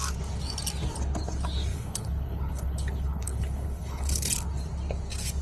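Small knife slicing ivy gourds held in the hand: a scatter of soft crisp cuts and small clicks, over a steady low hum.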